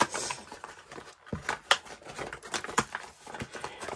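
A cardboard diamond-painting kit box being opened and its paper and plastic contents handled: rustling and crinkling, with scattered light taps and clicks.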